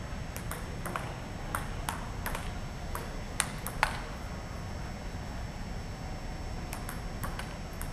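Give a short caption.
Table tennis ball clicking off paddles and the table in quick back-and-forth rallies, with short pauses between points.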